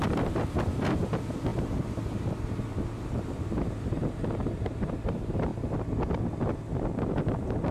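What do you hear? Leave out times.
Speedboat running at speed over open sea: a steady low engine drone under heavy wind buffeting on the microphone and the rush of water along the hull.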